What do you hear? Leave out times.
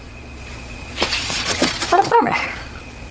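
Paper insert cards and packaging being handled.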